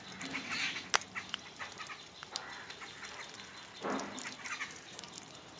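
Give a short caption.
Banana-leaf-wrapped bhetki fish parcels frying in hot mustard oil in a kadai.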